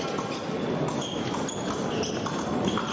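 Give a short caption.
Fencers' footwork on the piste: rubber shoe soles squeaking and stepping, in a large, echoing hall with voices in the background.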